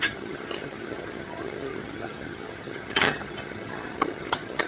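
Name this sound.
hand claps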